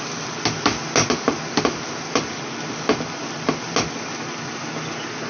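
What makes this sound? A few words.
spatula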